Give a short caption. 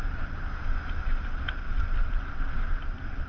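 Wind buffeting a helmet camera's microphone over the rolling rumble of a mountain bike running fast down a dirt singletrack.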